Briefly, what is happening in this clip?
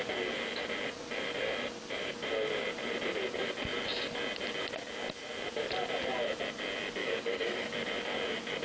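Electric hair clipper buzzing steadily as it shaves a head down close.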